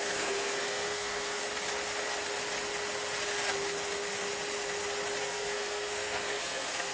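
Blendtec blender running steadily as it grinds a jarful of pens: a steady motor whine over a dense rushing grind of the pieces in the jar.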